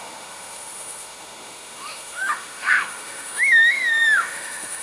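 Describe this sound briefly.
Birds calling in the open.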